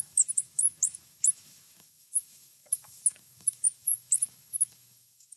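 Marker pen squeaking on a glass lightboard while writing: many short, high squeaks at irregular intervals.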